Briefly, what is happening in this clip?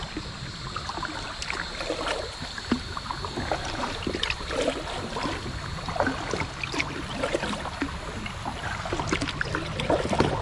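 Water splashing and lapping around a kayak moving along a river.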